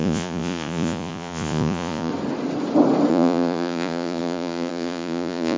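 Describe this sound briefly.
Thunder rumbling over steady rain.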